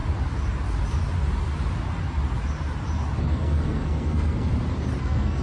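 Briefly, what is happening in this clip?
Steady low rumble of distant street traffic, with no distinct events.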